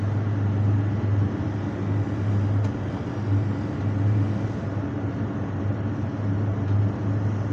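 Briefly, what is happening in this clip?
Engine of a sewer vacuum tanker truck running steadily.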